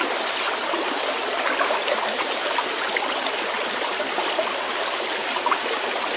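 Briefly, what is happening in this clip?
Shallow stream running over stones: a steady rushing and trickling that shifts slightly in level a few times.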